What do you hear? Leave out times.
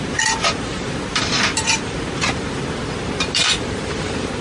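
Metal cookware clinking and knocking several times, short metallic clinks with a light ring, as a small cast-iron skillet of sliced onions is handled and set down on a metal mesh camp table. A steady low rumble runs underneath.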